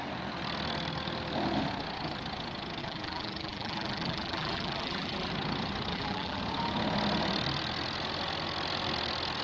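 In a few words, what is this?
tractor engine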